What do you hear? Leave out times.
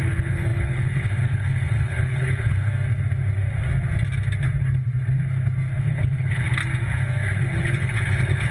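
Rally car engine heard from inside the cockpit, running hard at high revs on a special stage.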